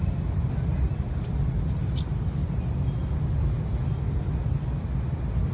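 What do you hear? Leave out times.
A steady low rumble throughout.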